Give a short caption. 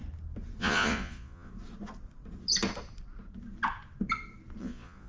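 Wet paint protection film squeaking and rubbing as it is worked down and tucked around a truck fender's edge: an irregular run of short, high squeaks.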